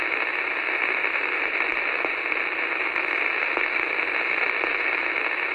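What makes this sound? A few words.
static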